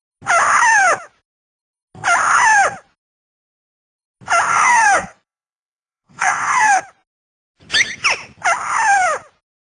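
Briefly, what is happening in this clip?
White-browed crake calls from a bird-lure recording.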